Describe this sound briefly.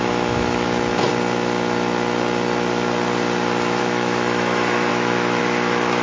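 A steady electrical hum with many overtones, holding an unchanging pitch.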